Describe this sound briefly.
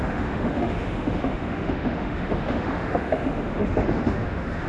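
Wind buffeting the microphone, a steady low rumbling noise with a few faint ticks.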